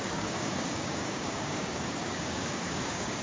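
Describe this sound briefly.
Floodwater rushing across a submerged road crossing.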